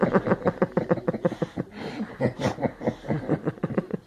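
A person laughing in a quick run of giggles that thins out over the last couple of seconds.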